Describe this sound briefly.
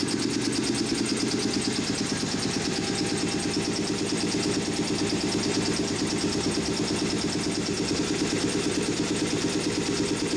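Steady mechanical drone of a running CNC router setup.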